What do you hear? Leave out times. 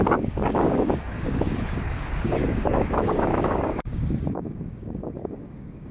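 Wind buffeting the microphone over the wash of the sea on a rocky shore.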